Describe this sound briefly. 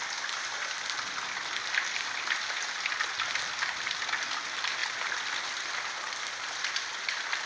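Heavy rain pouring down in a thunderstorm, a steady even hiss of many fine drops pattering on the ground.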